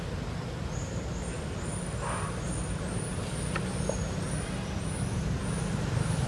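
Steady low outdoor rumble, with a short high chirp repeating about twice a second from about half a second in.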